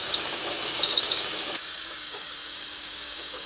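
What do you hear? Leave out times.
Cordless drill with a 7/16-inch bit drilling out a rivnut in the car's bumper beam, a loud drilling noise.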